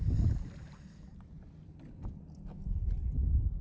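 Low rumble of wind buffeting the microphone, loudest at the start and again near the end, with a few faint clicks.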